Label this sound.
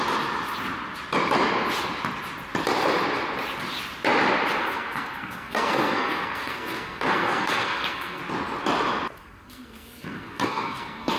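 tennis racket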